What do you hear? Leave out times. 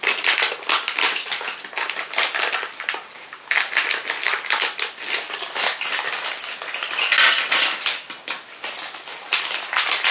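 Clear plastic parts bag crinkling and crackling as it is handled and torn open, in irregular short bursts of rustle.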